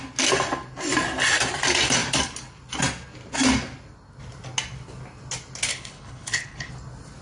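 Metal pressure cooker lid clanking and clicking as it is fitted and locked onto the cooker. A run of sharp knocks comes in the first few seconds, then a few lighter clicks.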